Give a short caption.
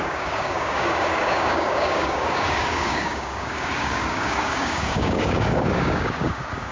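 SJ X2000 high-speed train running through a station.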